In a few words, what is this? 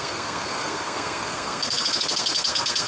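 animal call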